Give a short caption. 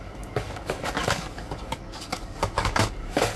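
Cardboard box and plastic-packaged cables being handled: scattered rustling, crinkling and light knocks as blister packs of audio cables are lifted out and the box is turned over.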